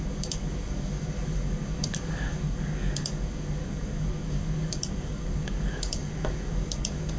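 Computer mouse button clicks, about six quick pairs spaced roughly a second apart, over a steady low hum.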